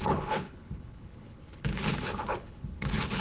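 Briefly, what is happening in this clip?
Chef's knife chopping onion on a wooden cutting board, in about ten quick runs of cuts with short pauses between them.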